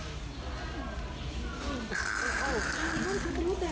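People talking faintly in the background over a low hum, with a brief harsh, hissing sound that starts suddenly about two seconds in and lasts about a second.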